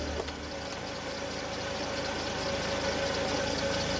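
A car engine running, with a fast, even low pulse.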